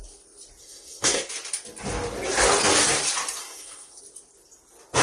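Water running and splashing for a couple of seconds, with a short loud clatter near the end.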